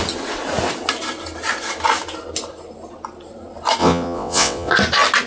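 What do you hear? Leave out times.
Handling of a Noctua NV-FS1 plastic pivoting fan mount and its fan: rattling and scraping with sharp plastic clicks.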